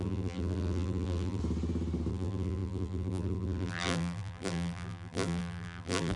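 Dirt bike engine idling steadily, then revved in four quick blips over the last few seconds.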